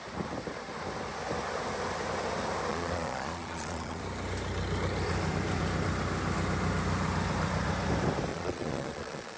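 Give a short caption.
Continental F163 four-cylinder gasoline engine of a 1975 Lincoln SA-200 welder running steadily.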